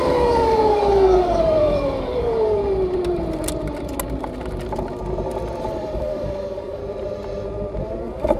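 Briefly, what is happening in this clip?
2020 Harley-Davidson LiveWire's electric motor whining in several pitches at once. The whine falls as the bike slows for a bend.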